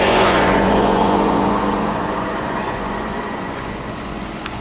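A motor vehicle passes close by, its engine and tyre noise loudest at the start and then fading steadily away.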